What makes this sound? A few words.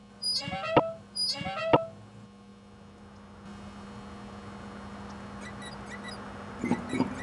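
electrical hum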